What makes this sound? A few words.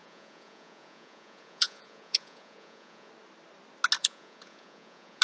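clicks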